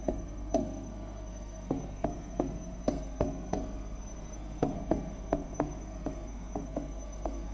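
Fingertip taps on a touchscreen display as a search is typed on its on-screen keyboard: about twenty soft, irregular knocks, two or three a second, with a short break a little after half a second in.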